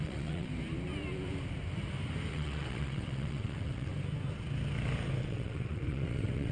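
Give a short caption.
Motocross bike engine running at low speed.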